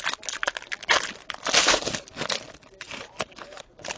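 Foil trading-card pack wrapper crinkling and tearing as it is ripped open by hand, an irregular run of crackles, loudest a little under two seconds in.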